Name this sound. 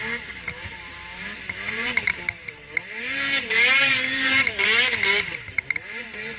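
snowmobile engine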